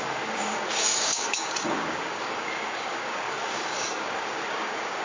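Tailoring scissors and fabric being handled: a brief cluster of sharp scissor clicks and scraping about a second in, then the cloth being smoothed by hand, over a steady background hiss.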